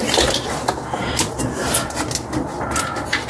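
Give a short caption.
Scattered light clicks and taps, irregularly spaced, of hands and small metal parts and tools at work on the alternator's electrical connection in the engine bay.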